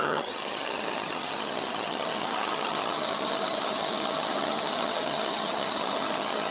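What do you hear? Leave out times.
Makita DVC150L hybrid vacuum cleaner running on mains power. Its motor spins up just after switch-on.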